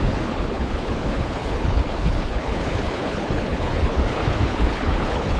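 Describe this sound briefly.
Sea surf breaking and washing up a beach of round pebbles.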